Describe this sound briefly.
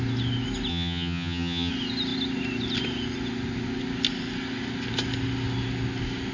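A steady low motor hum, with light clicks and a few bird chirps over it.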